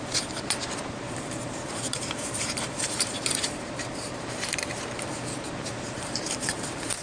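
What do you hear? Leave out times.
Hard plastic parts and joints of a Transformers Generations Megatron figure clicking, snapping and scraping as it is handled during transformation into tank mode. The clicks come irregularly, in clusters, throughout.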